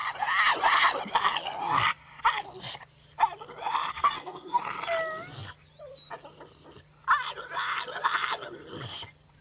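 Pit bull-type dog making drawn-out vocal noises in four bouts with short pauses between, the pitch wavering up and down.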